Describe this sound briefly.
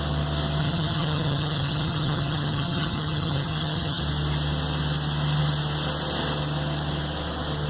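Elgin Pelican mechanical street sweeper's engine running with a steady hum as the machine draws near.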